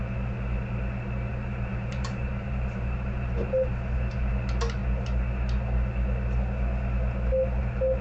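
Xiegu X5105 transceiver's receiver hiss on 80 meters over a steady low hum, with faint clicks and three short beeps as its frequency is stepped.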